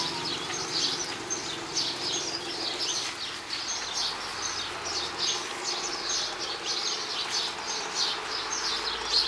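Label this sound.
bird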